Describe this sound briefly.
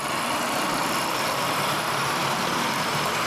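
Lima Class 52 Western model locomotive running along the track with its coaches.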